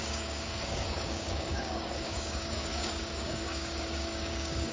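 Tractor-driven multi-crop thresher running steadily while threshing, a constant mechanical drone with a low engine hum under it and a few steady tones from the spinning drum and fans.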